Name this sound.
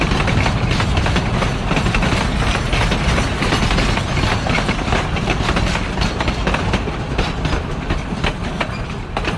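steam train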